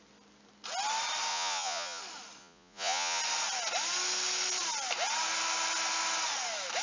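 Black & Decker Pivot Plus cordless drill, running on two LG HE2 18650 lithium-ion cells, run on the trigger. Its motor whine spins up about half a second in, holds, and coasts down, then starts again about two and a half seconds in and dips and rises several times as the trigger is eased and squeezed.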